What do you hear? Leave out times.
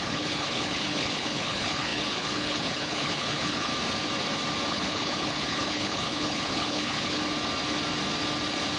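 Rotary friction welding machine running through a weld: a steady, dense machine noise while the joint is heated red-hot by friction.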